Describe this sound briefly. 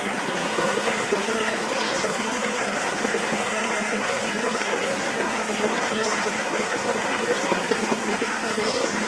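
Water trickling and running steadily through a beaver dam, an even rushing trickle with an occasional faint click.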